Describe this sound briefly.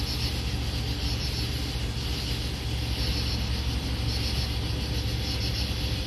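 Night insects chirping.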